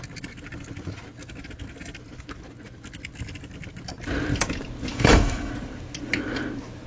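Knitting hook and yarn working the plastic pegs of an afghan loom: many faint small clicks and rustles, growing louder about four seconds in, with one sharp knock shortly after.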